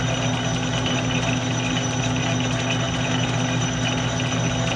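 Metal lathe running steadily during single-point thread cutting, a constant motor and gear hum with a thin high whine.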